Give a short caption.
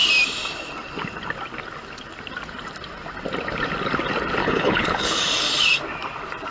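Scuba diver breathing through a regulator underwater.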